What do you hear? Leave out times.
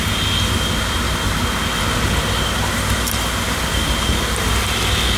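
Case IH tractor's diesel engine running steadily as it tows a forage trailer along a farm track and into the field.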